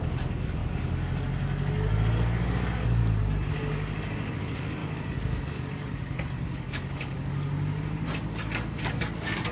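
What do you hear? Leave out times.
A motor engine running steadily at idle.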